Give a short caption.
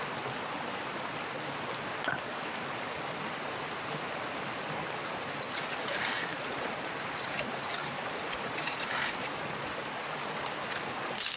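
Steady rush of stream water running.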